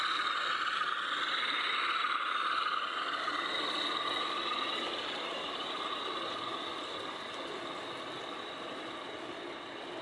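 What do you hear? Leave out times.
O gauge model Class 47 diesel locomotive running by with a goods train: a steady high-pitched whine from its electric motor and gearbox mixed with wheels rolling on the track. It grows louder as the train nears.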